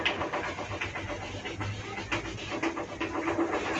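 Chalk on a blackboard: a quick, faint run of short scratches and taps as lines are drawn.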